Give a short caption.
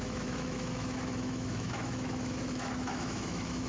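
Sumitomo SH210 hydraulic excavator's diesel engine running steadily under working load, with a strong steady hum. A few short knocks and scrapes come through as the bucket works the soil.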